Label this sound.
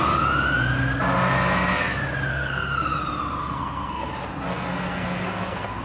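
fire truck siren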